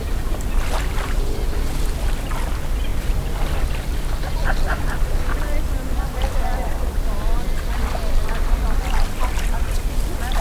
Soundscapes > Urban
AMBSea Bay beach on a hot evening, bridge squeaking, people and mallards, Karlskrona, Sweden
Recorded 19:33 10/07/25 At Studentviken. In the beginning the waves lap and a group of mallards walk in the sand in front of the microphone. They later swim in the water instead. Meanwhile a group of retirees talk at a nearby table. Further forward is a squeaky bridge where some people take a dip. Some blackbirds, jackdaws and pigeons also sound. Zoom H5 recorder, track length cut otherwise unedited.
Beach, Bridge, Calm, Evening, Field-Recording, Flapping, Karlskrona, Lapping, Mallards, People, Sand, Squeaking, Summer, Sweden, Talking, Water, Waves, Wings